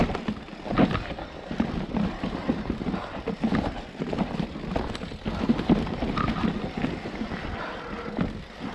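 Orange Four mountain bike clattering and knocking irregularly as it rides over rocks and ditches on a steep stony descent, with wind rumbling on the microphone.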